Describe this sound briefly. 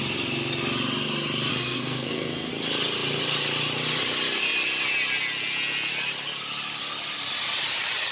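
An electric angle grinder grinding steel: a steady, loud, high-pitched grind with short dips as the disc eases off the metal. It is opened by a quick run of sharp metal clinks that ring briefly.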